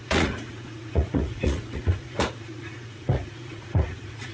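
A small basketball, about six inches across, bouncing: about nine sharp, irregular thuds, a few in quick succession in the middle and then more widely spaced.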